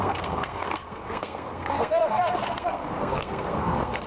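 Roller hockey play: inline skate wheels rolling and scraping on the hard rink floor, with sticks clacking against the puck and each other.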